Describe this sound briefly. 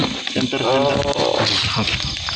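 A person's wordless vocal sounds, wavering in pitch.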